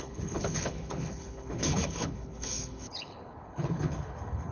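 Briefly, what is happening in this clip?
Irregular knocks, clunks and rattles of a plywood ceiling panel and stove-fitting parts being handled and pushed into place inside a van.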